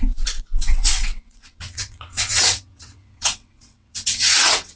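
Panini sticker packet torn open by hand: several short rips of the wrapper, the longest and loudest about four seconds in.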